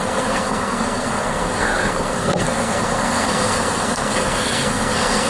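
Honeybees humming steadily at an opened hive, with one sharp knock near the middle.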